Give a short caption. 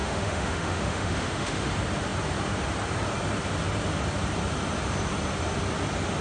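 Mesh-belt veneer dryer running.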